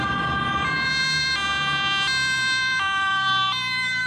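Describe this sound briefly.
Dutch police two-tone sirens sounding on vehicles driving with urgency, alternating steadily between a high and a low pitch, with traffic noise beneath. The siren breaks off and picks up again a few times as the footage changes vehicles.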